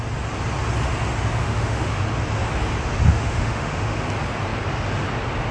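Wind on the microphone outdoors: a low, uneven rumble over a steady hiss, with one louder gust about three seconds in.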